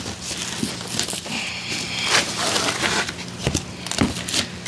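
Cardboard box and plastic packaging being handled as a computer is taken out of its box: a few scattered knocks and thumps, with a brief crinkle of plastic.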